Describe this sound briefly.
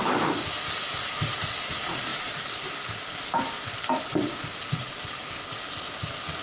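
Sliced onions frying in olive oil in a metal pot, a steady sizzle, while a wooden spoon stirs them and knocks against the pot at irregular moments.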